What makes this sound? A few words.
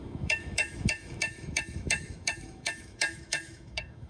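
clinking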